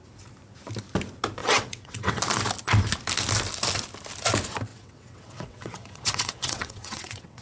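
Shrink wrap being torn off a small trading-card box and the foil card pack crinkling as it is pulled out and handled: a run of irregular rustles and tears, the sharpest about three seconds in.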